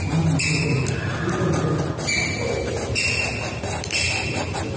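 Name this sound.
pencil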